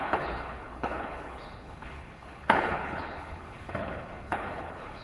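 Badminton rackets hitting a shuttlecock during a doubles rally: a series of sharp, short smacks, irregularly spaced about a second or more apart, the loudest near the middle, each with a brief echo.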